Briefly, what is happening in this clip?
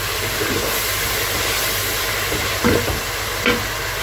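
Onion, tomato and spice masala sizzling in hot oil in an aluminium pressure-cooker pot while it is stirred with a wooden spoon, with a few knocks along the way.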